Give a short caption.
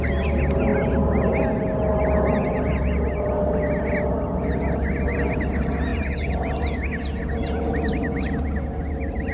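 Canada goose goslings peeping constantly as they feed in a tight crowd.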